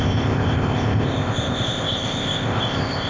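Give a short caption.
Passenger train running slowly through a station, heard from an open viewing car.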